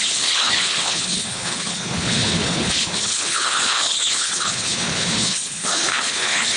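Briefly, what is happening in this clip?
Steady hiss and low hum of a silicone compression molding press and its machinery running.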